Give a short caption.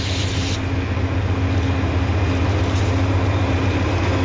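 Two GE C40-8 diesel-electric locomotives approaching and passing under load, their V16 engines making a steady low drone that grows louder as they near.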